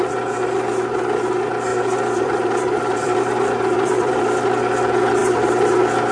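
Pampered Chef Deluxe Stand Mixer motor running steadily on its mix preset, the beater turning ground meat in a stainless steel bowl. The hum grows gradually louder as the mixer ramps up speed.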